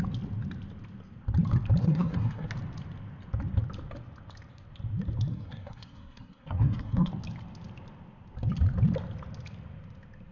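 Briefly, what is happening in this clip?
Water sloshing and splashing around a GoPro camera hanging on a fishing line at the sea surface.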